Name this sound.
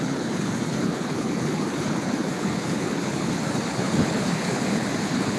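ocean waves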